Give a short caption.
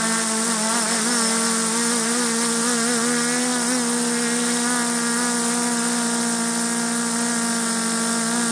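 A small multirotor FPV drone's electric motors and propellers humming steadily at one pitch, heard from on board, over a steady hiss.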